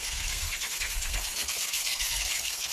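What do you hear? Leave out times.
Water spraying steadily from a hose, showering down a horse's coat.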